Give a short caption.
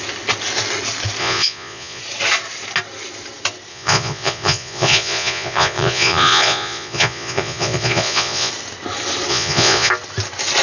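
Irregular clinks, clatters and scrapes of rocks and metal being handled by hand inside a water meter box, around the meter and its valve.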